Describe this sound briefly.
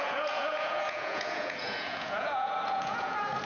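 Voices of a basketball crowd and players shouting in a gym, with a basketball bouncing on the hardwood court.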